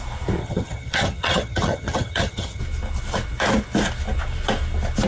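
Tarot cards being shuffled by hand: a quiet, irregular run of soft clicks and slaps as the cards are worked between the hands.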